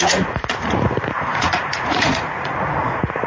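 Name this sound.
clicks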